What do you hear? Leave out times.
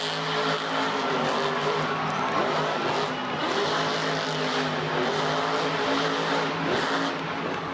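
Metal Mulisha monster truck's engine revving up and down repeatedly, heard from the stadium stands.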